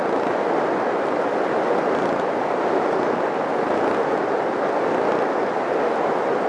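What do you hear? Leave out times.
Spawning chorus of Gulf corvina recorded underwater: countless males calling at once, drumming their swim bladders, merged into a loud, dense, unbroken din.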